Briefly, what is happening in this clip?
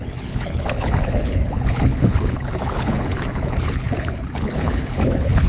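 Wind buffeting the microphone in a steady low rumble while a kayak is paddled into a headwind, with the splash of the paddle blades dipping into choppy water.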